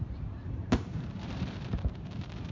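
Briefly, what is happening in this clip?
Aerial fireworks display.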